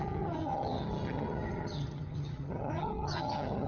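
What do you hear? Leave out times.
Domestic cat crouched over its food, giving two drawn-out warning yowls.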